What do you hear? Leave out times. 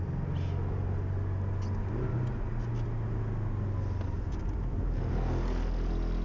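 Porsche 718 Cayman's engine heard from inside the cabin, driven hard around a wet track, with several brief dips in level along the way.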